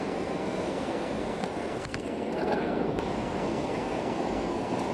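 Rushing river current: a steady, loud wash of flowing water.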